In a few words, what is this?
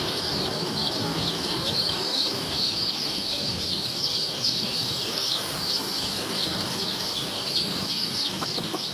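chick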